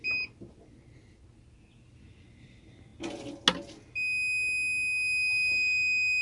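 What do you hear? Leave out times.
Wall toggle switches clicking as they are flipped, while a non-contact voltage tester pen pushed into the switched half of a duplex receptacle sounds a steady high beep whenever that outlet is live.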